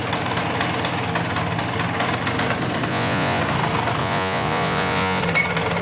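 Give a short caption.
Vintage motor scooter's small two-stroke engine idling steadily.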